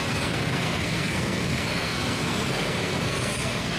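Steady street traffic noise: a low, even rumble of road vehicles.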